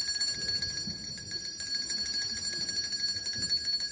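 Electric bell ringing continuously, a shrill high-pitched ring that stops near the end.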